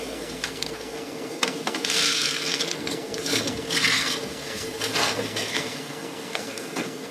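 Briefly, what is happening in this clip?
Food preparation.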